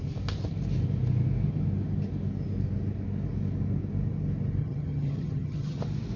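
Steady low rumble of distant city traffic heard from a high-rise balcony, with a couple of faint ticks.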